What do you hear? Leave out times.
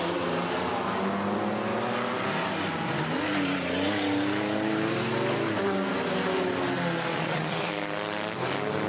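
Several figure-8 race cars' engines revving hard at once, their pitch rising and falling over and over as the cars accelerate and lift around the dirt track.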